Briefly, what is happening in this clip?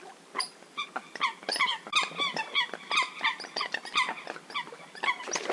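Eurasian coots giving their fight calls: a dense, irregular run of short, sharp calls, several birds overlapping.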